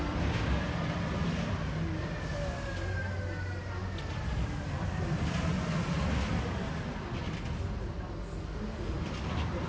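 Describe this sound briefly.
Spinning-disc amusement ride rolling back and forth along its U-shaped track: a steady mechanical rumble that swells and eases as the disc swings.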